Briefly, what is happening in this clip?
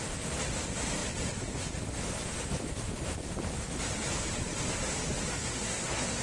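Floodwater rushing over a road in a loud, steady noise, with wind buffeting the microphone.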